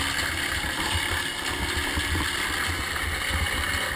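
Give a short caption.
Wind rumbling and hissing over a climber's head-mounted camera microphone.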